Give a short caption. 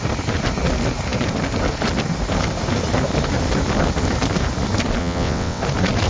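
Passenger train running along the track: a steady rumble of wheels on rails with scattered faint clicks, and wind blowing across the microphone.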